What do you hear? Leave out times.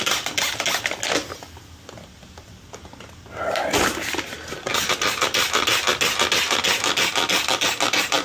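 Hand trigger spray bottle squeezed over and over, spraying Spray Nine cleaner-degreaser to saturate the dirty blower wheel of a ductless mini-split indoor unit.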